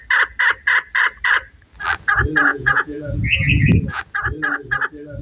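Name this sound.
chukar partridge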